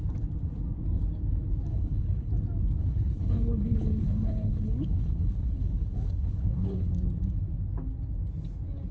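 Steady low road and engine rumble of a car driving, heard from inside the cabin, with brief quiet voices of the passengers.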